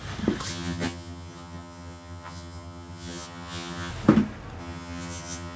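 A few short metal knocks as a Honda Silver Wing 600 starter motor's housing is handled and set against a steel floor plate during reassembly: two light ones about half a second in, then a louder clunk past the middle.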